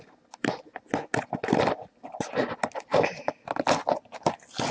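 Cardboard figure box being handled and opened close to the microphone: irregular clicks, scrapes and crinkles.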